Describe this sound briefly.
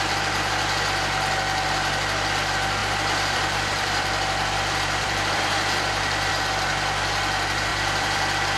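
An engine running steadily at constant speed: an even drone with a steady whine over it.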